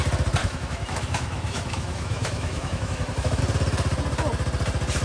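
Small motorcycle engine running close by with a steady low putter, growing louder about halfway through, with scattered light clicks and knocks over it.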